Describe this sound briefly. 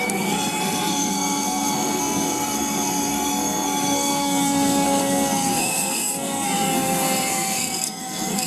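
Electric nail drill running, its bit grinding down the length of an artificial gel nail. A steady motor whine with a rasping grind, the pitch wavering as the bit bears on the nail. It eases off briefly a few times as the bit lifts.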